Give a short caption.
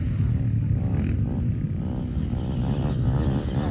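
Several off-road dirt bike engines revving hard as the bikes accelerate away together from a race start, with overlapping engine notes rising and falling in pitch as the riders shift.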